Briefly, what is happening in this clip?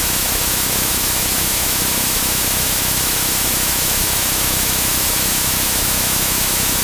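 Steady static hiss, brightest in the treble, with a faint steady hum tone underneath and no distinct sounds of handling or carving.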